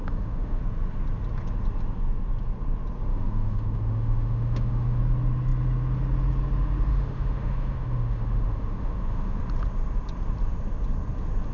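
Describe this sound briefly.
Car engine and road rumble while driving. The engine note drops and climbs back up a few times over a steady deep rumble.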